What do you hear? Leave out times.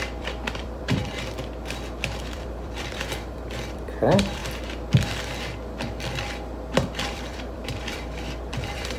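A glass rim being pressed and twisted into Tajín chili-lime seasoning on a plate: soft gritty scraping with scattered light clicks, under a steady low room hum.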